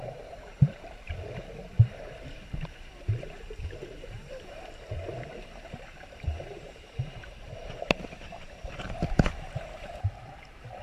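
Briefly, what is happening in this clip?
Muffled water sound picked up by a camera held underwater at the surface.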